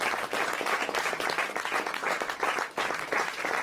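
Audience applauding: dense, steady clapping that runs on without a break.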